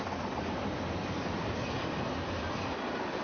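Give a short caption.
Freight train cars rolling past close by, a loud steady rumble of steel wheels on rail.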